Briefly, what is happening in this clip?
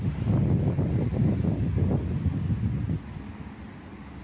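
City street ambience.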